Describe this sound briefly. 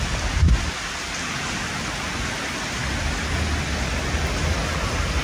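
Steady rain falling on paving, an even hiss.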